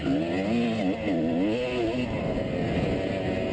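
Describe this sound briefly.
Honda 250 motocross bike's engine being ridden hard through sand, its pitch rising and falling constantly as the throttle is worked on and off.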